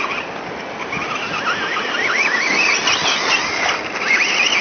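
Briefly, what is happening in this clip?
Brushless electric motor of a 1/10-scale Quanum Skull Crusher RC monster truck whining.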